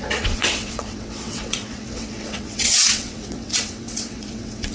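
Rustling and small clicks as a new fabric cap and its wrapping are handled, with one louder, short scratchy rustle about three seconds in, over a faint steady hum.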